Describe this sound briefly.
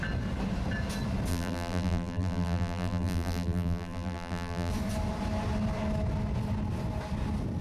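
BNSF double-stack intermodal freight train passing close by: the diesel locomotives go by first with a low rumble and a steady high whine.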